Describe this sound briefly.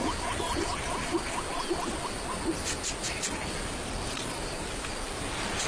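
Steady background of insects chirping.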